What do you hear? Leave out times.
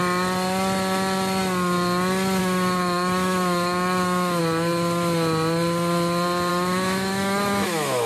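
MIR 8500 gasoline chainsaw's two-stroke engine running at high revs while it cuts through a log, its pitch wavering up and down as the chain bites.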